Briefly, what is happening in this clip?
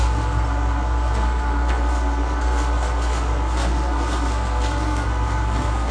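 Steady hum of print-shop machinery with a constant thin whine over a deep electrical drone.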